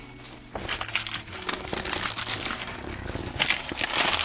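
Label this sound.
crinkling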